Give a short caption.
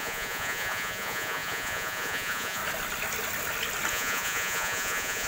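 Steady trickle of water running into a small fish pond.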